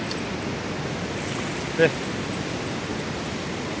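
Steady, even outdoor background noise with no distinct events, the kind heard on a river bank in light rain or wind; a man briefly says "eh" about two seconds in.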